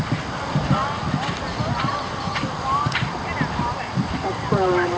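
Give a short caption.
Hoofbeats of a horse cantering on turf, a steady run of dull thuds.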